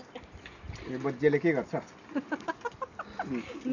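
Chickens clucking in short, repeated calls, fairly quiet, starting about a second in.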